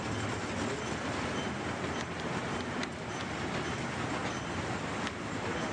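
Small amusement-park kiddie train running on its circular rail track, its wheels on the rails making a steady noisy rumble with a few light clicks.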